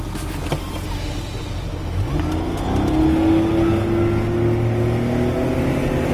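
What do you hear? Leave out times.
Outboard motor on an aluminium fishing boat idling.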